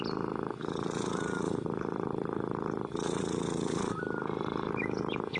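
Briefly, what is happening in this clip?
A long-haired grey tabby cat purring steadily.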